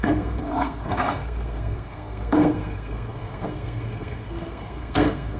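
Steel ladle stirring moringa leaves in an aluminium kadai, scraping through the greens and knocking against the pan. Two sharp knocks stand out, a few seconds apart, among lighter clinks.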